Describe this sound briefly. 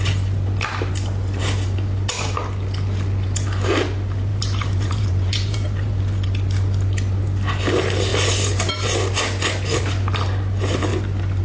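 Close-up eating sounds: chopsticks clicking and scraping against the dish as a braised bighead carp head is picked apart and eaten, with scattered mouth sounds. A steady low hum sits under it throughout.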